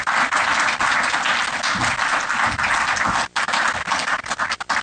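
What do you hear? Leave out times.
A small audience applauding.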